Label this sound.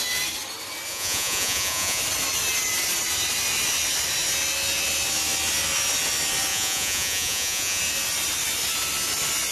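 track saw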